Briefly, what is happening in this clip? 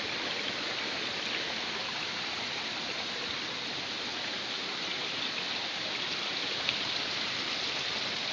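Shallow rocky stream running over and between boulders: a steady rush of water.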